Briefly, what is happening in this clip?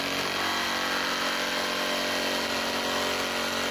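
Makita JV103D 12V max CXT cordless brushless jigsaw cutting through a wooden board.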